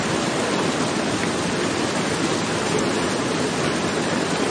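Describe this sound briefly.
Rain falling steadily: an even, unbroken hiss of water.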